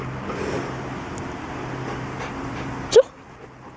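A Bernese mountain dog gives one short, sharp bark with a rising pitch about three seconds in, excited by a treat held out in front of it. A steady low hum runs underneath.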